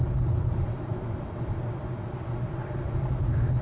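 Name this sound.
wind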